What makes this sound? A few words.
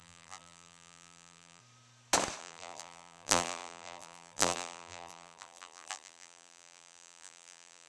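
pistol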